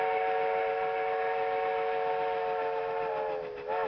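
NSWGR standard five-chime steam locomotive whistle blowing one long, loud chord. Its pitch sags a little as it fades about three and a half seconds in, then comes a short toot, and a second long blast starts right at the end.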